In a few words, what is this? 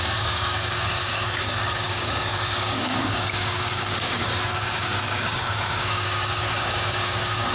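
milling machine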